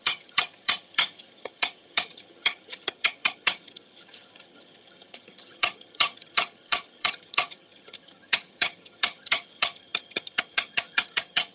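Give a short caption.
Axe chopping into a birch blank to hollow out kuksa cups.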